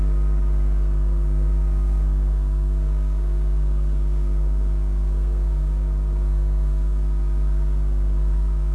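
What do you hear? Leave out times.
Loud, steady 50 Hz mains hum with a ladder of overtones, unchanging throughout.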